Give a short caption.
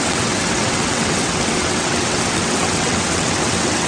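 Steady, even rush of water from a flooded river running high and fast.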